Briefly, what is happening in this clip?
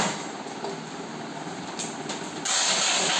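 Packaging being torn and pulled off a tall cardboard carton by hand: three loud rasping tears.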